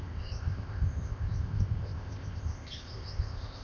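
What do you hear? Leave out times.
Small birds chirping repeatedly over a steady low rumble.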